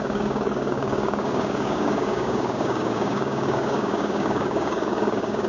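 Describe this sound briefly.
Rescue helicopter hovering low overhead, its rotor beating steadily over the turbine's running noise.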